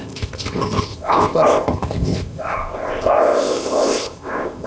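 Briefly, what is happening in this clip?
Two dogs play-wrestling.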